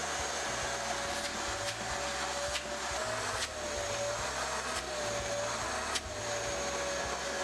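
Ridgid WD3050 3-gallon, 3.5-horsepower wet/dry shop vac running at full speed just after being switched on: a steady motor whine over a rush of air, its pitch wavering slightly, with a few faint clicks.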